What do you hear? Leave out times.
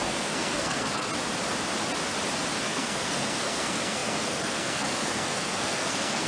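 River water pouring over a low weir: a steady, loud rush of whitewater that never lets up.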